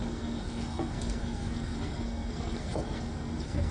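A knife cutting braised pork stomach on a plastic cutting board, tapping the board a few times: about a second in, around three seconds, and a louder pair of taps near the end. A steady low hum runs underneath.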